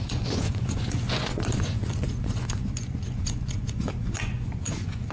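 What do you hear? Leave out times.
Small steel pulley puller being handled and hooked over a timing pulley on a motor shaft.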